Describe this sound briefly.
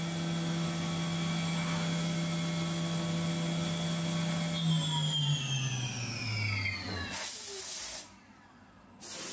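CNC mill spindle running at steady speed with a high whine, a low hum and the hiss of coolant mist, while a 3 mm end mill bores holes in aluminium plate.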